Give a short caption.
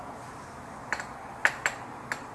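A metal spoon clinking lightly against ceramic dishes as sauce is spooned over acorn jelly.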